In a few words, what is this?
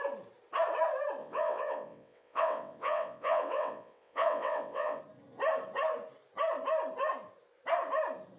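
dog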